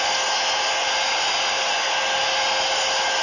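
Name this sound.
router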